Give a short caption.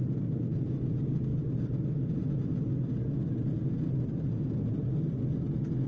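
Steady low roar of an Airbus A330-300 in flight, its engines and the airflow heard from inside the passenger cabin.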